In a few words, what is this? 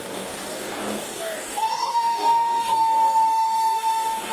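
steam locomotive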